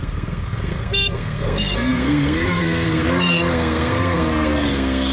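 Single-cylinder 250 cc motorcycles (KTM Duke 250 and Yamaha FZ25) accelerating hard from a standing drag-race launch, the engine note climbing and wavering from about one and a half seconds in.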